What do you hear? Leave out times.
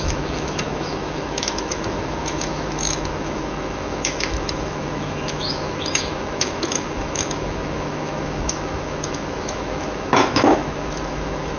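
Ratchet wrench with a 13 mm socket clicking in short, irregular runs as it undoes the bolts of a Rotax engine's gear reduction outer housing.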